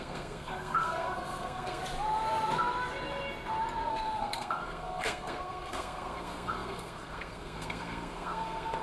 臺中公有東光市場, Beitun Dist., Taichung City - walking through the market
Walking through the market, Buddhist monk